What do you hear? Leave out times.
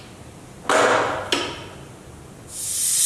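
A few knocks and clicks.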